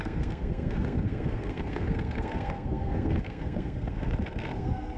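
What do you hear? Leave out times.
Wind buffeting the microphone as a mountain bike rides fast over dirt singletrack, mixed with clicks and rattles of the bike over the bumpy trail.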